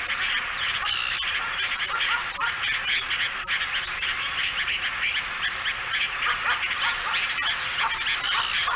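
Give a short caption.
Steady, dense outdoor background noise with a constant high-pitched whine, unchanging throughout.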